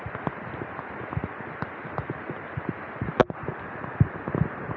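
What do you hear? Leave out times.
Steady hiss of rainfall, broken by irregular sharp ticks and taps of drops striking close to the microphone.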